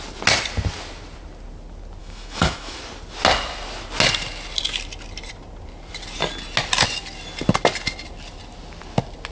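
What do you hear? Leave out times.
Axe splitting firewood on a chopping block.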